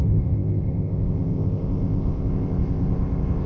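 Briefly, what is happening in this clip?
V/Line passenger train running along the track, a steady low rumble heard from inside the carriage.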